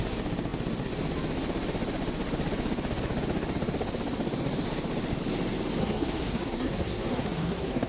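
Two-bladed light helicopter running on the ground with its main rotor turning: a rapid, even low blade chop under a steady high engine whine.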